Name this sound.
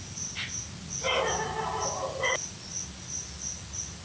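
cricket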